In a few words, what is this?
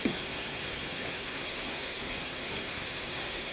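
computer mouse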